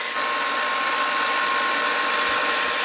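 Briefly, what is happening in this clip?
Benchtop combination belt and disc sander running while a wooden decoy blank is ground against the belt: a steady motor hum under rough abrasive sanding noise.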